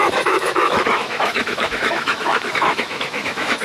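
Rottweiler panting rapidly with its mouth open, a quick rhythmic run of breaths close up.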